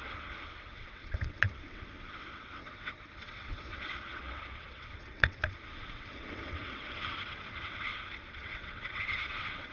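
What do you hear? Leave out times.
Skis hissing and scraping over groomed snow during a downhill run, the swish swelling and fading with each turn, with wind rumbling on the microphone.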